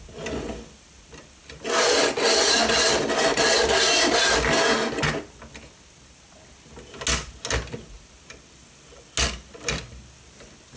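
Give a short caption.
LEGO Technic buggy pushed by hand across a tabletop.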